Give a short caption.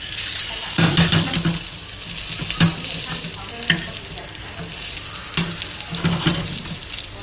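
An egg sizzling in a small non-stick frying pan over a gas flame.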